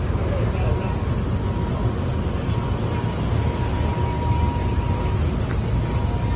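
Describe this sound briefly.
Busy city street ambience: a steady low rumble of traffic, with the voices of passing pedestrians.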